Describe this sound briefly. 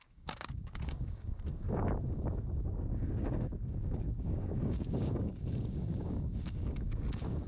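Wind buffeting the microphone in a steady low rumble.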